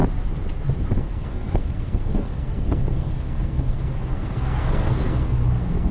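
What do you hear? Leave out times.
Steady low drone of engine and tyres on the road, heard from inside a moving vehicle, with occasional light knocks.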